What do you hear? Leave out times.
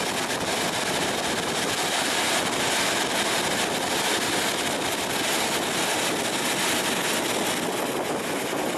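EN57 electric multiple unit running at speed, the steady rumble of its wheels on the rails heard from inside the car.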